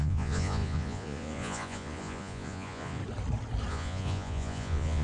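River water sloshing and splashing irregularly as hands grope along the riverbed stones for prawns, with scattered small splashes.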